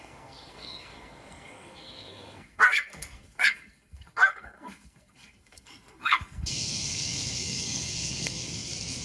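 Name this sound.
farm animals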